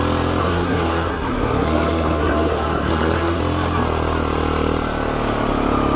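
Yamaha Grizzly 700 ATV engine running steadily while riding, its pitch easing and picking up a little with the throttle.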